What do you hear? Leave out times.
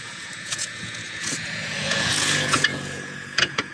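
Scattered metal clinks and knocks of a steel tyre lever working a tractor tyre's bead on its steel rim.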